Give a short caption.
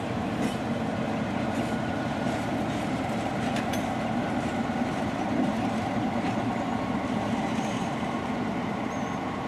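Slow-moving train rolling past with an EMD GP-series diesel road-switcher locomotive, its diesel engine running steadily and its wheels clicking over the rail joints.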